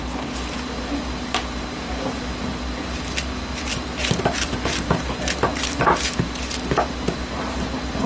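Kitchen knife slicing a banana into a bowl: light clicks and taps, one about one and a half seconds in and most in a run from about three and a half to seven seconds in, over a faint steady hum.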